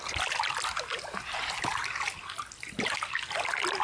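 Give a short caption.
Seawater splashing and sloshing close to the microphone, in irregular small splashes and trickles.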